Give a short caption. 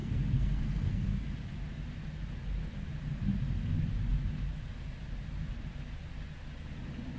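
Air conditioner running with a steady low hum.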